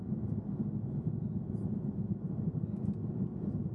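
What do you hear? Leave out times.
Airliner cabin noise in flight, heard at a window seat over the wing: the steady drone of the jet engines and rushing air, strongest in the low range and unchanging throughout.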